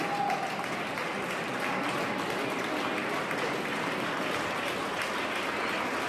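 Steady applause and hand-clapping after a volleyball match, as the teams file past each other shaking hands.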